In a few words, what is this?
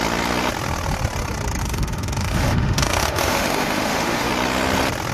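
engine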